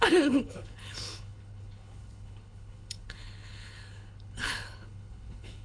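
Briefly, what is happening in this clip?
A woman's soft laughter and breaths.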